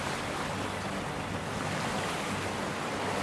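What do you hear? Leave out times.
Ocean surf.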